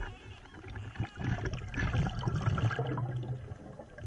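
Underwater gurgling of a scuba diver's exhaled bubbles from the regulator, irregular and uneven, easing off a little near the end.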